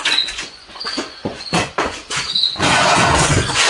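A person moving into a seat at a workbench: faint knocks and small squeaks, then a longer stretch of rustling and shuffling as he settles in, starting about three seconds in.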